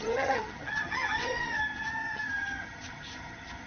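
A rooster crowing once: a short choppy start, then a long held note that sinks slightly in pitch before it ends, about three seconds in.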